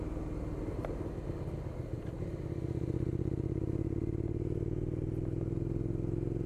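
Suzuki Gladius 400's V-twin engine running steadily while the motorcycle is ridden, picking up a little in level and pitch about two and a half seconds in.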